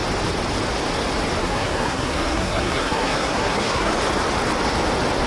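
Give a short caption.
Ocean surf: a steady rush of waves with four louder swells as waves break.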